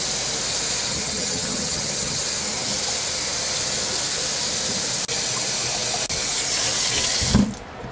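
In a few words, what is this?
faucet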